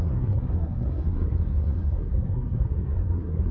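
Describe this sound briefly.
Steady low rumble of a Fiat Toro 2.0 turbodiesel pickup driving at road speed, heard from inside the cab: engine and tyre noise together.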